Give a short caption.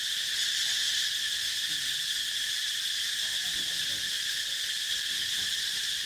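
A steady, high-pitched insect chorus drones without a break, with a few faint short calls beneath it.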